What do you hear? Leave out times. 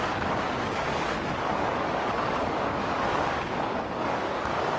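Steady wind noise on the microphone of a moving vehicle, mixed with road noise.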